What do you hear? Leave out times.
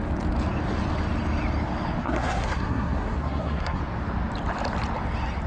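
Steady low rumble of wind on the microphone over moving creek water.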